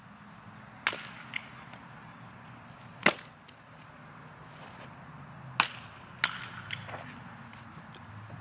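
A pitched baseball smacking into a catcher's mitt with one loud, sharp pop about two and a half seconds in, with a few fainter pops and knocks before and after it over a low steady hum.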